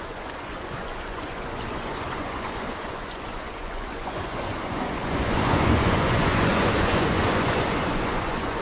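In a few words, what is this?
ocean waves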